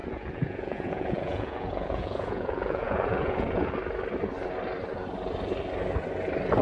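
Helicopter flying overhead, its rotor and engine giving a steady drone over a low rumble.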